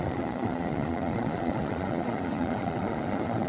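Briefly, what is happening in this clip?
Shallow mountain river rushing over a stony bed: a steady rushing of water.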